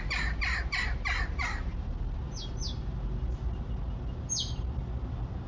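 Jackdaw calling: a quick run of about six harsh, falling calls in the first two seconds. Then come a few short, high chirps and one high falling whistle.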